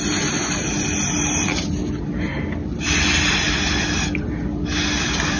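Breath blown through a drinking straw onto wet acrylic paint, a soft airy hiss in three long puffs with short pauses for breath between them.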